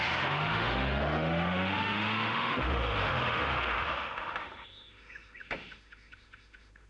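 Forward-control jeep van's engine revving as it drives down a dirt track: its pitch climbs for about three seconds, drops sharply, climbs again, then fades out about four and a half seconds in. Faint bird chirping follows, with one sharp click about five and a half seconds in.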